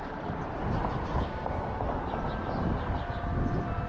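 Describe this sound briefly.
Tower bells of a carillon playing a tune: single notes at different pitches struck one after another, each ringing on after the strike, over a low rumble underneath.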